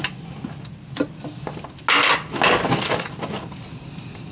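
A brush being worked in a small metal can of wood preservative: light clinks and taps, with two louder scraping strokes about half a second apart midway through.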